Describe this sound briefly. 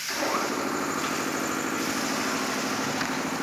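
Machinery on an automatic flour packing line, first with uneven mechanical noise.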